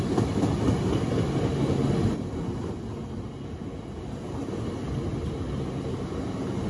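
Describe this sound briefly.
Train running close by.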